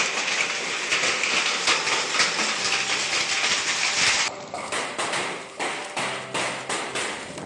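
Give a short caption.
Heavy hail pelting down, a dense, continuous clatter of hailstones striking hard surfaces.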